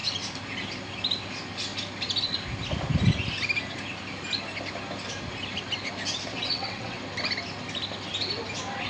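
Canaries chirping, with short scattered call notes throughout. There is a brief low rumble about two and a half seconds in.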